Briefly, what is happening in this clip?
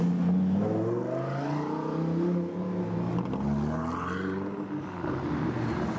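Lamborghini Huracan Performante Spyder's V10 engine accelerating hard, again and again. The pitch climbs through each gear and drops sharply at every upshift.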